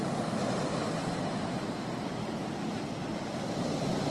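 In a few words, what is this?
noise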